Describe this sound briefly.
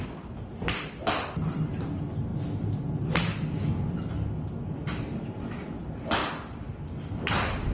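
Golf irons striking balls off practice mats at a driving range: about eight sharp cracks, irregularly spaced, some louder and nearer than others, from more than one hitting bay.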